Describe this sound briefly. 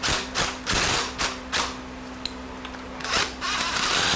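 Hand tools being handled on a workbench: a quick run of metal clicks and clatters.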